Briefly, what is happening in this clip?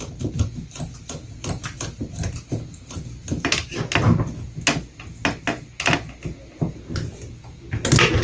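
Small clicks and taps of plastic and metal kit parts being handled.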